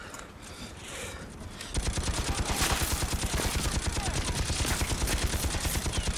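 Heavy automatic gunfire, a dense rapid fusillade that breaks in suddenly about two seconds in, with bullets striking sandbags, and eases off near the end.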